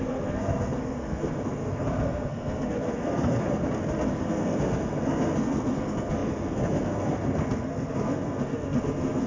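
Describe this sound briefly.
Fairmont speeder car running steadily along the rails, heard from inside its cab: engine noise mixed with the wheels rattling and clicking over the track.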